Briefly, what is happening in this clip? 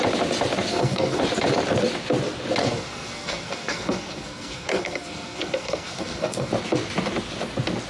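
A hand-held Phillips screwdriver tightens small screws into the plastic bracket of a Morimoto XB LED headlight housing. The screws and the plastic give irregular small clicks and creaks, and the housing knocks as it is handled.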